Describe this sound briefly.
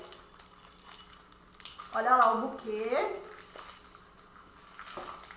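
A voice talking in short phrases with pauses between them.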